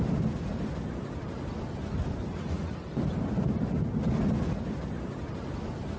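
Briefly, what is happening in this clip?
Thunderstorm.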